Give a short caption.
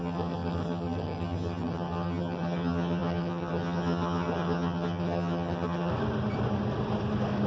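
Open-top coal cars of a CSX coal train rolling past close by: a steady, unbroken noise of steel wheels running on the rails.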